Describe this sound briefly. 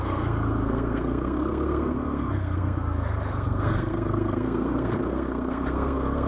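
Suzuki DR-Z400S's single-cylinder four-stroke engine running on rough dirt trail, its pitch rising and falling with the throttle. Clatter and knocks from the bike jolting over the trail run through it.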